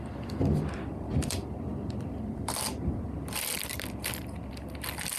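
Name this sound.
markers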